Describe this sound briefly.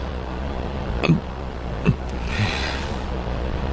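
A person breathing in strained gasps, several breaths in a row, with a few sharp light clicks among them over a steady low hum.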